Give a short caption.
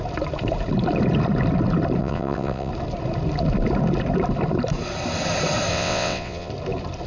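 Scuba diver breathing through a regulator underwater.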